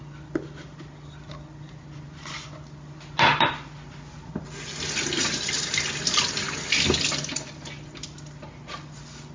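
A sharp clatter about three seconds in, then a kitchen tap running into a sink for about three seconds.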